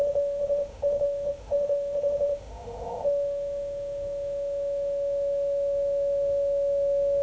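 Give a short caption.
Morse code (CW) from a homebrew Arduino and Si5351 beacon, heard through a receiver as a single tone of about 600 Hz keyed on and off, sending the beacon's identification message.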